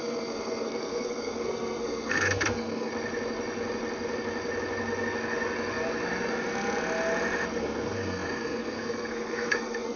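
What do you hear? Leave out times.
Steady electric humming and whirring from a turbojet test rig's electric oil pump and its motor controller's cooling fan, with a few short clicks.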